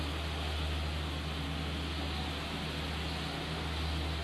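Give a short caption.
Diesel train idling, a steady low drone with a constant hum that does not change.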